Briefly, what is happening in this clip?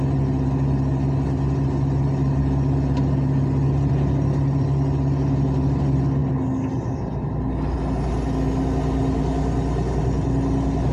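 Car engine running with a burst exhaust pipe section, so the exhaust blows out nearly unmuffled, straight-pipe style.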